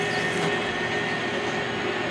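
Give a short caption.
Metal lathe running under cut, its tool turning down a round metal workpiece and throwing off chips. A steady machine hum and whine that holds an even pitch and level throughout.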